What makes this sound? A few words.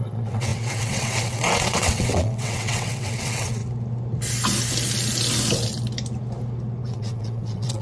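faucet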